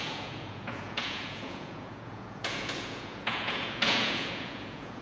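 Chalk on a chalkboard while a word is written by hand: a series of sharp taps as the chalk meets the board, some followed by a short scratchy stroke.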